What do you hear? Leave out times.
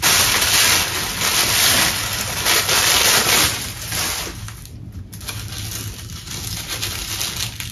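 Packaging rustling and crinkling as a boxed handbag is unwrapped by hand.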